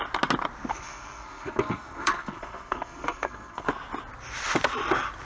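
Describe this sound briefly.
Small hardware being rummaged through and handled: irregular clicks, knocks and clatter of bolts, anchors and parts.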